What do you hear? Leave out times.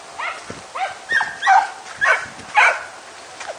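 Hunting dogs giving tongue out of sight in thick brush while trailing a rabbit.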